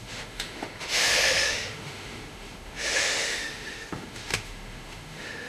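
A person breathing out heavily twice, each breath lasting under a second, with a few light clicks of small objects being handled between them.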